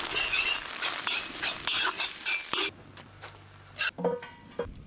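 A metal utensil scraping and clinking against a wok while grated coconut and curry leaves are stirred, busy for about the first three seconds, then quieter with a few scrapes near the end.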